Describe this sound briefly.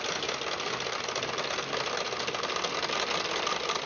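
Lego and Duplo model stationary engine running, its plastic crank, flywheel and valve gear making a steady, rapid clatter of clicks.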